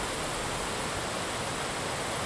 CadTas - INVERSO, 10080 Valchiusa TO, Italia - Notturno
Notturno Estate 2019